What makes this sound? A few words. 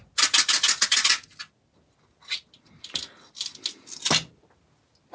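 toothpick tub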